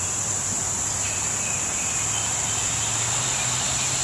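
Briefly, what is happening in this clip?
Cicadas in the trees giving one steady, high-pitched buzz.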